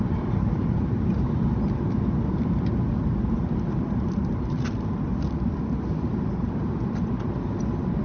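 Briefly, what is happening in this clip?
Boeing 737-800 cabin noise at a window seat on final approach: a steady low rumble of airflow and the CFM56 engines, with a faint steady whine.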